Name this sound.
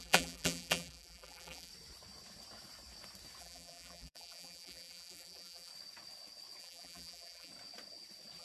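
knocking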